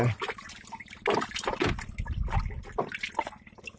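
Wet fish being dropped one at a time into a plastic mesh basket, with drips: a few short, separate wet knocks.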